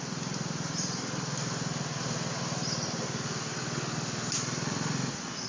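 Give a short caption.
Outdoor ambience.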